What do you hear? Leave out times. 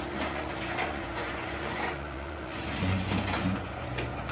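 Komatsu PC60-8 mini excavator's 3.2 L four-cylinder diesel running steadily while the boom, stick and bucket are worked hydraulically, with a steady higher whine over the engine and a few sharp knocks.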